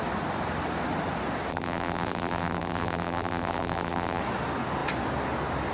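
Steady rushing background noise with no distinct source, with one faint tick a little over four seconds in.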